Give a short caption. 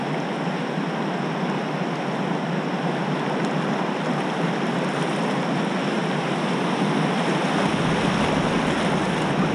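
River rapids rushing over rocks in a steady roar of white water, growing steadily louder as the kayak closes on the drop of a waterfall.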